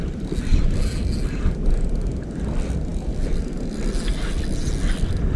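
Wind buffeting the microphone on a kayak at sea: a steady low rumble.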